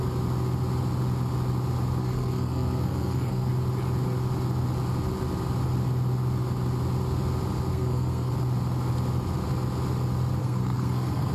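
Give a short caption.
Steady drone of a Piper Lance's six-cylinder Lycoming engine and propeller in flight, heard inside the cabin, with a strong low hum and no change in pitch.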